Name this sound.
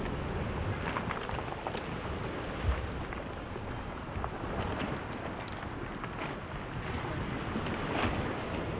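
waves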